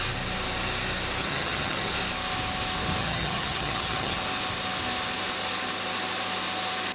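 Belt grinder running with a steel sword tang held against the belt, a steady grinding rush with a faint whine. The low hum thins about two and a half seconds in, and the sound drops away sharply near the end.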